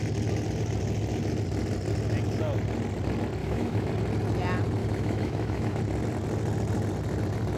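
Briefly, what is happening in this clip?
Big-tire drag race car engine running with a steady low rumble.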